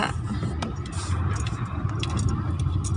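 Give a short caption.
Steady low rumble of a car being driven, heard from inside the cabin, with a few faint light ticks.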